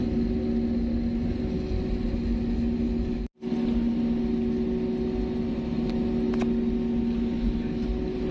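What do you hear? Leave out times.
Jet airliner cabin noise while taxiing: the engines run with a steady hum of two droning tones over a low rumble.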